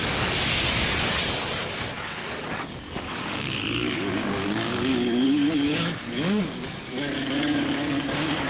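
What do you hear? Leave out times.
KTM 150 SX two-stroke dirt-bike engine heard from the rider's helmet camera at race pace, revving up and dropping again through gear changes several times, with wind rushing over the microphone.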